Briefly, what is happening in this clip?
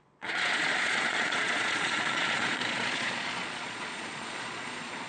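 Several plastic clicks as the food processor's lid and pusher are fitted.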